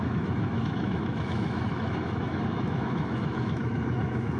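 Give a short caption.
Boeing B-29 Superfortress's four Wright R-3350 radial piston engines running steadily at taxi power, a dense, even rumble with no let-up.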